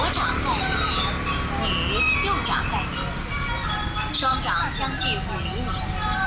Zhongshan Park, Pingtung City - in the Park
Morning exercise in the park for the elderly